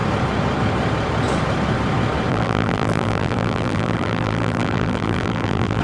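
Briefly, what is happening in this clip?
Steady engine noise of a large truck running close by.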